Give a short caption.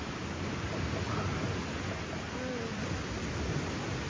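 Steady rushing background noise at an even level.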